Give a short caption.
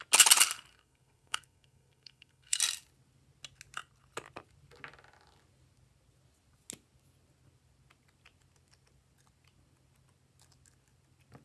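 Plastic slime containers and packets being handled, opened and emptied over a dish of slime.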